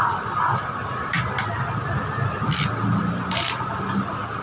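Moringa (malunggay) leaves being stripped from their stems by hand: a few sharp snaps of the small stems and short rustles of leaves dropping into a glass bowl.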